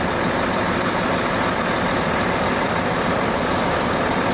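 MAN concrete mixer truck's diesel engine running steadily as the truck moves slowly.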